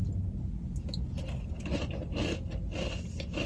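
A person faintly chewing a dairy-free chocolate chip cookie, with small irregular crunches.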